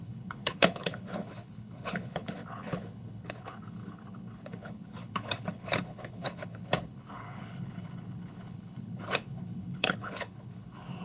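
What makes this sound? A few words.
model car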